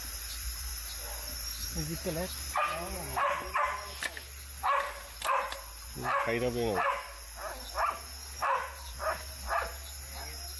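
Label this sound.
dog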